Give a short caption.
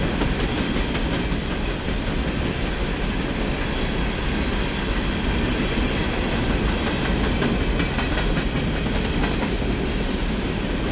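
Empty steel coal hopper cars of a freight train rolling past close by, a steady run of wheel clicks and rattling on the rails.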